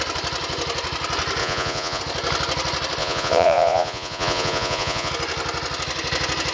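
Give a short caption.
Royal Enfield motorcycle engine running on the road, its speed rising and falling.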